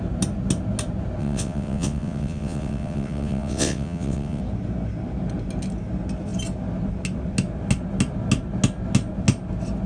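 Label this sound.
hammer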